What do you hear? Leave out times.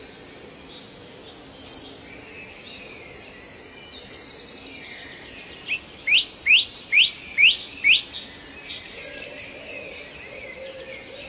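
Several birds singing and calling together.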